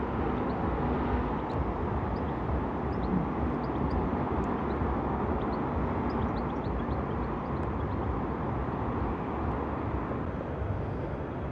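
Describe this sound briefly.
Distant city traffic: a steady low rumble and hiss.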